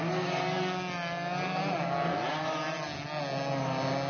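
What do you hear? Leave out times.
Several two-stroke racing underbone motorcycles revving hard as they pass one after another, their engine pitches rising and falling with the throttle and gear changes and overlapping each other. A steady low drone runs underneath most of the time.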